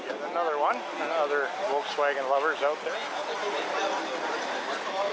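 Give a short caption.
Bystanders talking, several voices of people chatting close by.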